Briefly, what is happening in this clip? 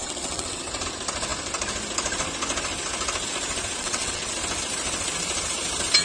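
Swaraj 735 FE tractor's diesel engine running steadily with a fast, even clatter.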